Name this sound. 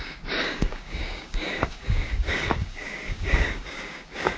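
breathing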